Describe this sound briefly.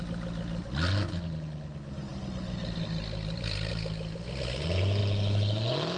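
Jaguar F-type R Coupé's supercharged 5.0 V8 exhaust, revved in about five short blips that each rise and fall back to idle.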